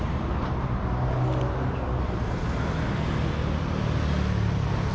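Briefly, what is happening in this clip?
Vespa scooter engine running while riding, its low note shifting a little, under a steady rush of road noise.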